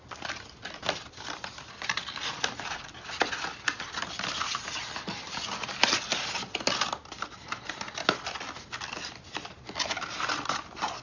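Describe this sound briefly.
Stiff black cardstock being folded, creased and pressed flat by hand: continuous paper rustling and crinkling with many short sharp clicks of the card.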